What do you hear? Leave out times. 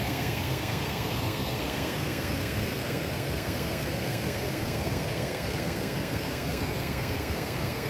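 Mountain stream rushing over rocks in a steady, unbroken rush of water.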